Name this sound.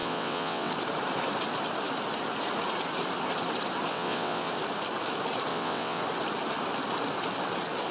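stream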